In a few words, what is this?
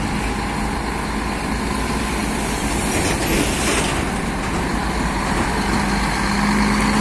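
truck engine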